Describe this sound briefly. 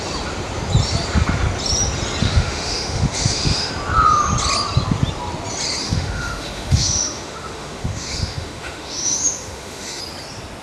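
Several birds chirping in short, high calls.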